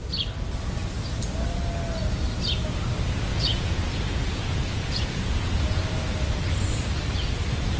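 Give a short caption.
Birds calling outdoors.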